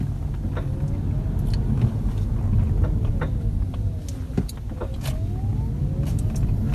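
Inside a 2012 Chevrolet Volt on the move: road rumble under a faint whine that rises and falls in pitch, with sharp clicks at uneven intervals from the front wheel as the car accelerates and decelerates. The clicking comes from a front drive shaft nut that has worked itself loose.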